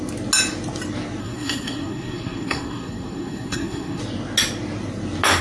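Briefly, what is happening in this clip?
Steel spoon clinking and tapping against glass mixing bowls, about ten scattered taps with two louder knocks, as flour is spooned into a gram-flour batter.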